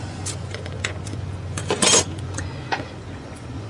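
Scattered light clicks and taps of small objects being handled on a hard craft work surface, the loudest about two seconds in, as clay pieces are set down and moved.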